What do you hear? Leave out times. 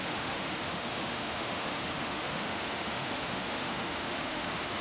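Waterfall crashing down a rock face onto boulders and rushing on through a rocky stream: a loud, steady, even rush of water.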